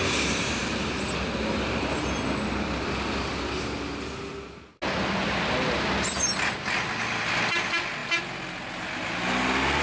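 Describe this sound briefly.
Mercedes-Benz 1721 bus's turbodiesel engine pulling under load, its modified turbo giving a whistling howl that rises as the engine revs and falls away in long glides when the driver lets off, several times over. Heard from inside the bus's cab.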